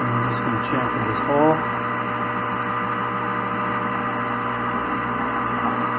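Metal lathe running with a steady hum made of several tones while a tailstock-held tool chamfers the hole in the end of a brass bead. A short wavering tone rises and falls about one and a half seconds in.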